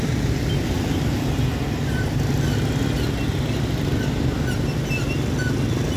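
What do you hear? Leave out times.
Steady low rumble of city street traffic.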